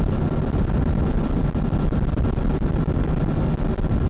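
Motorcycle engine running hard at a steady high speed of about 133 km/h, with heavy wind rush on the microphone.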